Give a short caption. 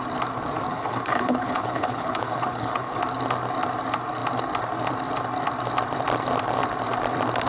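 A vehicle travelling over a rough mountain dirt track: a steady drone with scattered rattles and knocks.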